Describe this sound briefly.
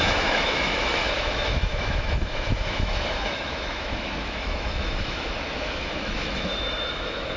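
Red NSB passenger train rolling past close by.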